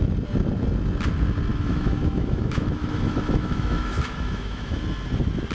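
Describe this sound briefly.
Motorcycle engine running at speed under the rush and buffeting of wind over an onboard camera microphone.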